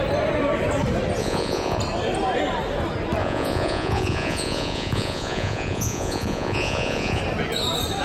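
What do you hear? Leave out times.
Basketball game in a gym: a ball bouncing on a hardwood court, short high sneaker squeaks and players and spectators calling out, all echoing in the large hall.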